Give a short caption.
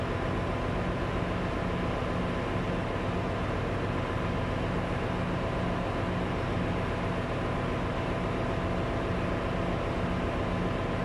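Ship's engine-room machinery running steadily: a loud, even drone with several steady hums through it. The main engine itself is stopped with its crankcase doors open, so the noise comes from other running plant such as generators and ventilation.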